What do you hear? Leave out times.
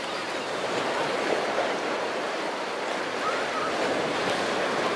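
Small sea waves washing steadily onto a pebble beach, with a few faint short calls over it.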